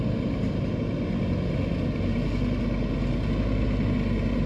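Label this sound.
truck engine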